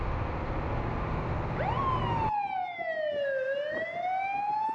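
Fire engine siren wailing: the tone sweeps up sharply about two seconds in, falls slowly, then climbs again near the end. Under its start is a rumble of engine and wind that cuts off abruptly.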